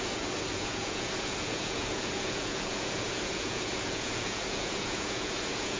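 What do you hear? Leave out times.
Steady kitchen background noise: an even hiss with a faint steady hum underneath, while a wok cooks on a lit gas burner.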